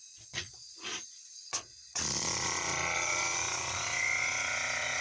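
A few knocks, then about two seconds in the air-driven Tesla mechanical oscillator starts up and runs with a steady low buzz, compressed air hissing through it.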